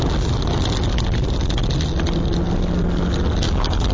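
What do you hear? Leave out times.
Wind rushing and buffeting into a moving car's cabin through an open window, over the car's engine and road noise; loud and steady throughout.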